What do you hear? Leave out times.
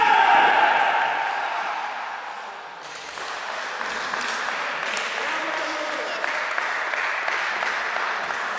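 Indoor futsal play in an echoing sports hall: the ball being kicked and bouncing on the hard court floor, with players shouting.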